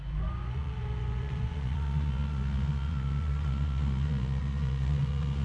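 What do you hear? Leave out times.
Diesel engine of a small wheel loader running with a heavy, steady rumble.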